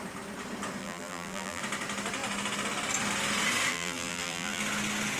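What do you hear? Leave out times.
A motor vehicle engine running steadily.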